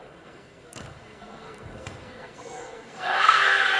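A basketball bounced a few times on a hardwood gym floor, the thumps sharp against a quiet gym. About three seconds in, a loud swell of voices and crowd noise comes up.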